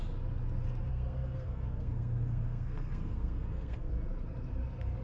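Bow-mounted Minn Kota electric trolling motor running with a steady low hum as the kayak moves slowly along, with a brief hiss of noise just after the start.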